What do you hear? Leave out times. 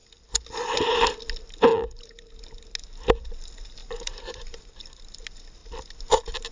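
Underwater sound picked up through an action camera's waterproof housing.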